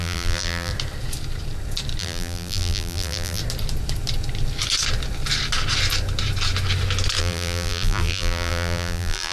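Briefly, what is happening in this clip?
A layered set of thin metal necklace chains clinking and sliding against one another in the hands, close to the microphone: many small light clicks.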